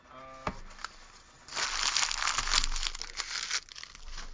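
Plastic wrapping of sealed trading card packs being torn open and crinkled. The loudest tearing runs from about one and a half to three and a half seconds in, with another short burst near the end.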